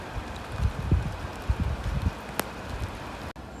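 Outdoor ambience: a steady soft hiss like light rain, with irregular low thumps on the microphone and a single faint tick about two and a half seconds in. The sound cuts off abruptly just before the end.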